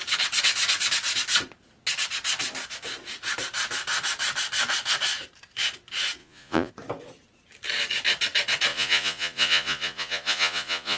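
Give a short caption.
Sandpaper rubbed back and forth by hand along an old steel drawknife blade in quick rasping strokes, scouring off surface crust. The strokes stop for a few short pauses.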